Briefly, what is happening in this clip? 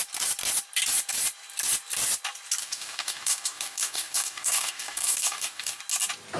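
Short, rapid bursts of hissing from a hand-held hose nozzle, triggered again and again to flush a freshly honed engine block clean.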